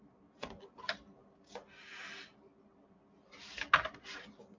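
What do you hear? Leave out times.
Chipboard and cardstock handled on a cutting mat.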